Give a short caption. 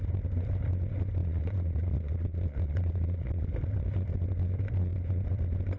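Loud, steady low rumble of wind and road vibration picked up by a seat-post-mounted GoPro Hero 2 as the bicycle rolls along wet pavement.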